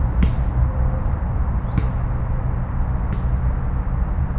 Diegem, near the Woluwelaan, a young man playing basket-ball